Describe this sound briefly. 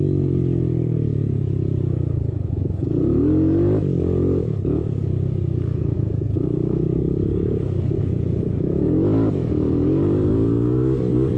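Single-cylinder sport quad engine running while riding, its pitch rising and falling again and again as the throttle is opened and closed, with several stronger revs along the way.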